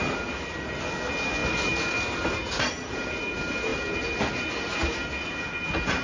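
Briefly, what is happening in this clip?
Freight train cars rolling past at close range.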